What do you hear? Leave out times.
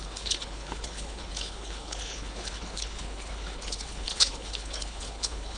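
People chewing food with mouths closed close to a microphone: many small, irregular wet clicks and smacks, over a low steady hum.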